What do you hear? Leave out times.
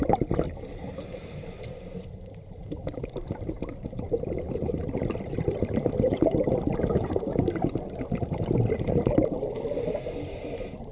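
A scuba diver breathing through a regulator underwater. Each breath is a short hiss from the demand valve.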